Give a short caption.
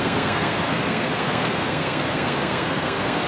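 Steady, even rush of water from the waterfall and stream in Smoo Cave, a sea cave.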